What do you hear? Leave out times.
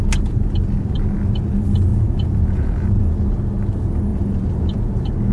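Steady low road and tyre rumble inside the cabin of a 2023 Opel Grandland GSe plug-in hybrid driving through town at low speed.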